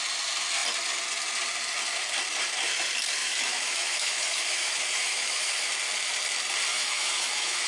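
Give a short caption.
Battery-powered Thomas and Percy toy engines whirring along plastic track through the Post Office Loader play set.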